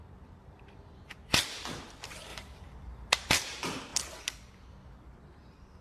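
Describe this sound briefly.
A recurve bow shot again and again in quick succession.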